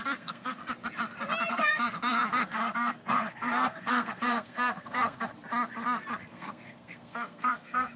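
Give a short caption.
A flock of domestic ducks quacking rapidly and continuously.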